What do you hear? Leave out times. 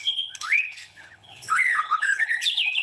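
Female white-rumped shama calling.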